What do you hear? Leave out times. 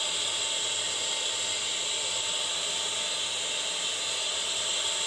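CNC wood router spindle running with its bit cutting grooves into a wooden board: a steady, high-pitched whine mixed with cutting noise.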